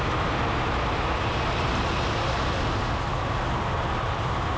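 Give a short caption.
Steady road and traffic noise from a moving motorcycle in city traffic, with a deep, continuous rumble.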